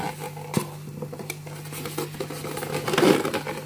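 Hands handling a cardboard model kit box and its plastic-bagged parts runners: a few light taps and clicks, then a louder rustle about three seconds in, over a steady low hum.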